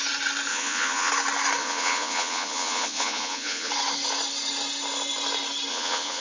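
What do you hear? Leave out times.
An electric power tool working wood.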